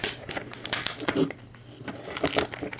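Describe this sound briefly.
Plastic wrapping on a DVD case crinkling and tearing as it is pulled off by hand, in irregular bursts of crackle.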